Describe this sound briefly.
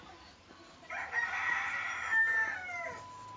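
A rooster crowing.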